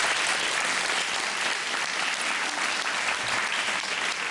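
Large studio audience applauding steadily.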